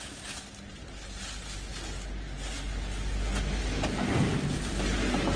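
A sharp click, then a low, steady motor hum that grows gradually louder.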